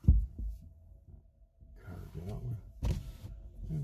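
A single low thump about a third of a second in, the loudest sound. Near the end comes a brief mumble of a man's voice and a sharp knock.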